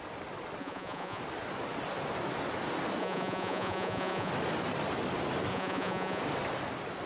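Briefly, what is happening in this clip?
Ocean surf breaking and washing up onto a sandy beach, a rushing sound that swells and ebbs in slow waves.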